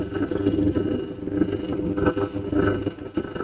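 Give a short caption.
Bench pillar drill running with a faint, steady motor hum while it bores holes in wood, the level swelling and dipping as the bit is fed down.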